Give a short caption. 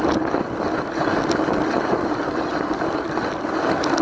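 Bicycle rolling along smooth asphalt, with a steady rush of wind on the bike camera's microphone, a steady hum and a few small clicks and rattles.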